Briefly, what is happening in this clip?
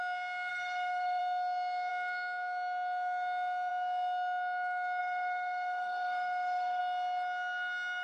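Federal Signal 2001-SRN rotating electromechanical tornado warning siren sounding a loud steady tone during its monthly test, its loudness swelling and dipping slightly as the horn turns.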